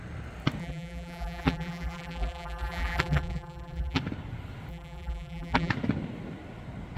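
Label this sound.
fireworks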